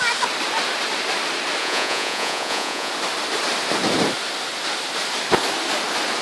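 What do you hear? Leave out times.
Water of a tiered limestone waterfall rushing over its ledges in a steady roar of noise.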